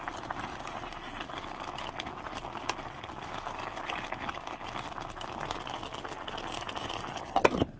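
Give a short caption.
Ramyeon and dumplings boiling hard in a small electric pot, a steady crackling, bubbling hiss.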